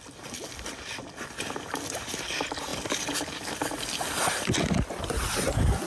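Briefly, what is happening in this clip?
Water sloshing and scuba gear bumping and rubbing as a diver surfaces in a hole cut in pond ice.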